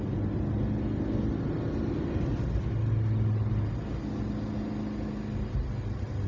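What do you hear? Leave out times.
Inside a moving car.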